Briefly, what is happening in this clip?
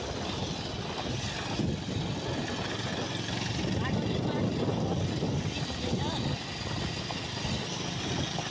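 Motorcycle engine running steadily while riding, with heavy wind noise rushing over the microphone.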